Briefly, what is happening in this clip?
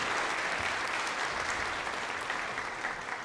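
Audience applauding.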